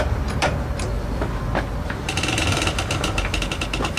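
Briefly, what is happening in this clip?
Motorcycle rear brake pedal being pumped, with scattered mechanical clicks and knocks from the pedal and caliper as the pistons are pushed back out against freshly fitted pads.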